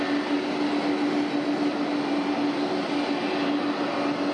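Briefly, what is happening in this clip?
Jet engines of a Boeing 777 airliner running at taxi power as it moves off: a loud, steady drone of hiss with one constant low hum.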